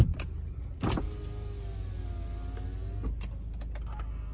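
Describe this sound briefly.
The 1.7-litre engine of a 2016 Kia Sportage idling steadily.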